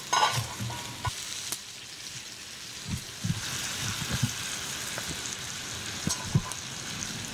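Wood campfire burning with a steady hiss and crackle and scattered sharp pops.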